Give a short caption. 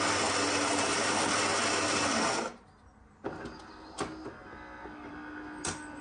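Philips fully automatic espresso machine grinding coffee beans.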